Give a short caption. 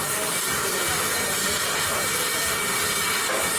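Hand-held gas torch flame hissing steadily against an aluminium wheel rim while a metal rod is heated in the flame.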